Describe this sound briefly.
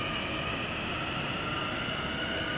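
Two-car Kawasaki M9 electric multiple-unit train running on the track.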